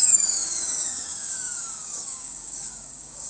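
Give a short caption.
Electric angle grinder switched off and spinning down.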